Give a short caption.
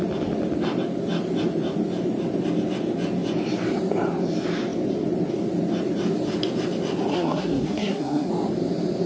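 Wooden graphite pencil sketching on paper, many short, irregular scratching strokes, over a steady low hum.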